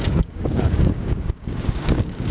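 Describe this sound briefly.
Loud wind buffeting the microphone aboard a small open fishing boat at sea, a dense steady rumble with a few brief dips.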